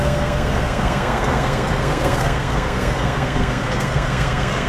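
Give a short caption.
Four-wheel-drive vehicle driving along a dirt track: a steady engine drone under continuous road and wind noise, heard from a microphone on the outside of the vehicle.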